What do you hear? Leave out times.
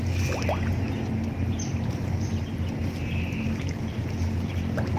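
Water sloshing with small splashes at the pond's edge, where fish are taking feed at the surface beside a plastic feed bag dipped in the water. Short high chirps come and go over a steady low hum.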